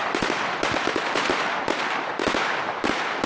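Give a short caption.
Daytime fireworks display: a dense, continuous barrage of aerial shells bursting overhead.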